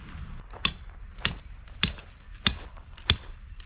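Tent stake being driven into the ground with a hammer: six sharp, evenly spaced strikes, about one every 0.6 seconds, starting a little under a second in.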